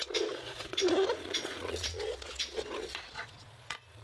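A ladle stirring boiling khichuri in a large aluminium pot, sloshing and scraping in short strokes about twice a second. Two sharp clicks near the end.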